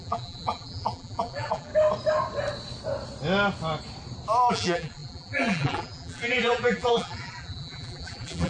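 A man groaning in pain, a run of short groans and then several longer drawn-out moans that rise and fall, after taking a hard hit. Crickets chirp throughout as a steady high tone.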